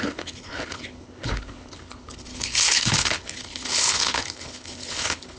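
Close-up crunching of refrozen carbonated ice pillow: a few small crackles, then three loud, crisp crunches in the second half.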